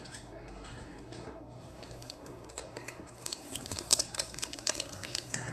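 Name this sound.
candy wrapper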